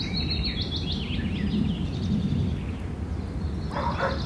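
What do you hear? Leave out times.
Outdoor wind rumble with birds chirping.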